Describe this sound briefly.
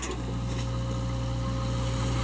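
SANY SY55C mini excavator's diesel engine running steadily under load as it digs wet mud, with a faint hydraulic whine at times and a few sharp knocks from the bucket and tracks.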